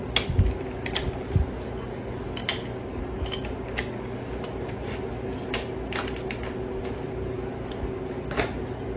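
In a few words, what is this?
power tool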